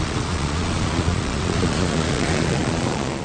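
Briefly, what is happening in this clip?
Open-sea ambience of waves and wind, a steady rushing wash that fades in, swells, and fades away.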